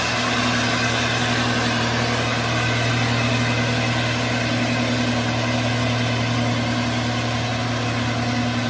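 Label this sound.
truck engine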